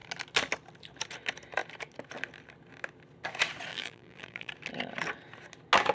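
Clear plastic lure packaging being worked open by hand: irregular crinkling and crackling of stiff plastic, with a louder crackle near the end.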